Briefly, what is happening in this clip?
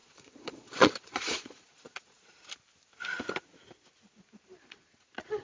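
Mostly near silence, broken by a boulderer's scattered scuffs and taps of hands and climbing shoes on rock and a few short, sharp breaths of effort.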